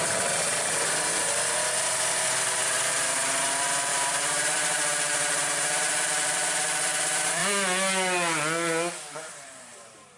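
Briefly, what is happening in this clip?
Suzuki Satria 125cc two-stroke racing engine being revved repeatedly in place through its racing exhaust, its pitch rising and falling with each blip of the throttle.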